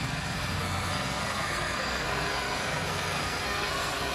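Electric rotary car polisher running steadily, its buffing pad working over the paint of a car door. It is the finishing stage of the polish, meant to bring up the shine.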